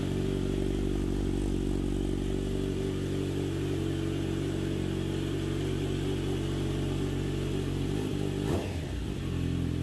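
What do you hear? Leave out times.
Kawasaki Z900RS inline-four with Akrapovic headers, idling steadily while warming up from a cold start. It is given five short throttle blips.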